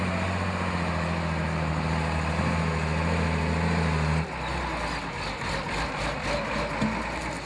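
Off-road trial truck's engine running steadily under load on a climb, its pitch easing slightly down. About halfway through it changes abruptly to a rougher, lower rumble.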